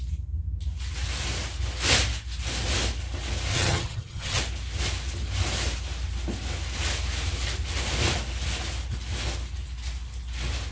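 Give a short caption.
Someone rummaging through stored belongings.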